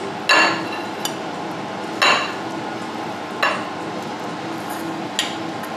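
Metal spoon clinking against a stainless steel saucepan and a ceramic bowl as rice is spooned out: about half a dozen sharp clinks, a second or more apart.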